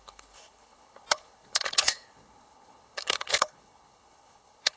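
Handling noise from a BSA Super 10 air rifle. A sharp click comes about a second in, then two quick clusters of clicks and rattles, and one last click near the end.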